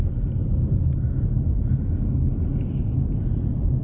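Steady low rumble of road and wind noise inside a slowly moving car.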